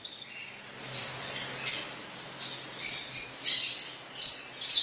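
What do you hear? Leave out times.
A cage full of lovebirds chattering: a dense run of shrill chirps and squeaks coming in bursts with short lulls between.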